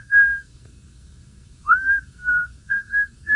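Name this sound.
whistling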